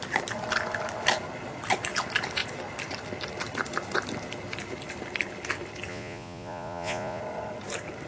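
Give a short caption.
A European badger eating chips off a concrete slab.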